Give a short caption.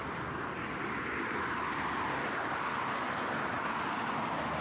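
Traffic on a multi-lane city road.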